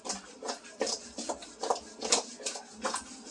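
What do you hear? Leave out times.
Raw chicken wings tossed and mixed by hand in a stainless steel bowl to coat them in salt and pepper.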